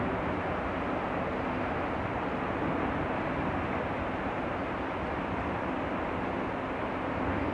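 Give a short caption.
Steady low roar of a large car carrier's machinery as the ship steams past close by, with a faint low hum running through it.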